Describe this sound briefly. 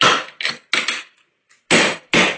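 Metal spoon scraping and chipping into thick freezer frost.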